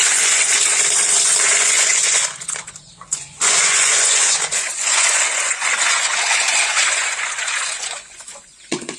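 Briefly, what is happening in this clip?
Freshly caught river snails clattering against a stainless steel bowl as they are tipped in from a bamboo trap and stirred: a dense rattle of many small shells on metal, coming in long spells.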